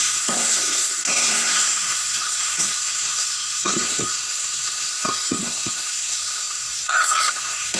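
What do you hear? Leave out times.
Ground cauliflower-leaf paste sizzling in hot oil in a metal kadai while a spatula stirs and scrapes it round the pan, being fried down until dry.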